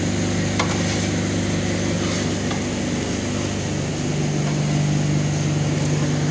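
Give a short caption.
Jaggery plant machinery running: a steady mechanical hum whose low drone shifts in pitch a few times, over a constant hiss.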